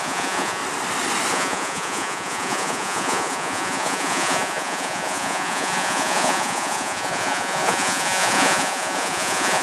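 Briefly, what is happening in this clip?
Grey, muddy hot spring boiling and churning hard in a steaming pool: a steady splashing, surging noise that swells and eases slightly.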